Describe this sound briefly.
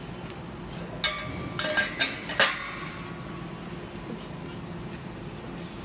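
Metal striking metal.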